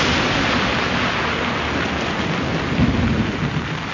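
A long rushing, rumbling roar that began suddenly and slowly dies away, with a slight swell near the end, like a distant roll of thunder.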